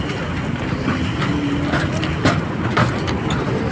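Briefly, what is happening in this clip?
Steady outdoor background noise with a faint low hum, broken by a few sharp knocks.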